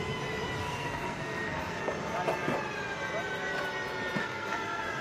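Jet turbine whine on a flightline, several tones sliding slowly and steadily down in pitch as an engine winds down. A few light metal clanks come in the middle as an aluminium boarding ladder is hooked onto the side of the jet.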